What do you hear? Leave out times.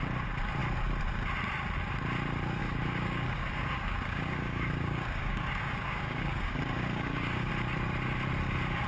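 KTM dirt bike engine running on a dirt trail, its revs rising and falling with several short drops as the throttle is eased off, over a loud steady rush of wind on the microphone.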